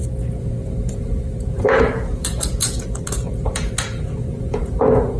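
Small clicks and taps of hand-sewing a leather handle: backstitching with two needles, with needle-nose pliers used to grip the needle. Two louder short sounds come about one and a half and four and a half seconds in.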